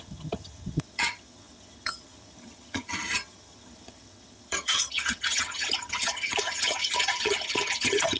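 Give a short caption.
A metal samovar being set up.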